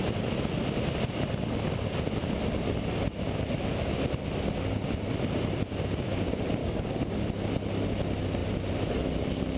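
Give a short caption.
Honda Varadero 1000's carbureted V-twin engine running steadily as the motorcycle rides along, mixed with rushing wind noise.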